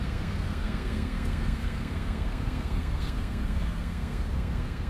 中央公園, Hsinchu City - Walking in the Park
Walking in the Park, traffic sound, birds sound, Childrens play area, Binaural recordings, Sony PCM D100+ Soundman OKM II